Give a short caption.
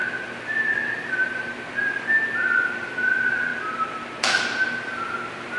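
A person whistling a slow tune, one held note after another, quiet.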